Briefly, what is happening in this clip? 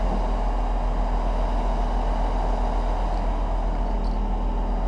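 A steady engine drone with a deep hum, holding the same pitch and level throughout.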